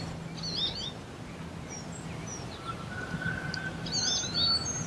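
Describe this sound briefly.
Songbirds chirping and singing throughout.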